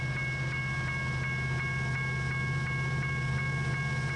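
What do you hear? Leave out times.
Level-crossing warning bell ringing steadily while an approaching BNSF EMD SD70ACe diesel locomotive sounds its horn in the grade-crossing pattern: two long blasts, a short one and a long one.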